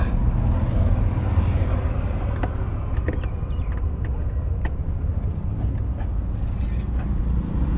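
A screwdriver working a screw through a plastic dashboard trim panel: a few sharp clicks of metal and plastic between about two and four and a half seconds in, over a steady low rumble.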